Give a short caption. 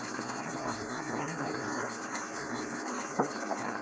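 Dust-suppression rain gun spraying.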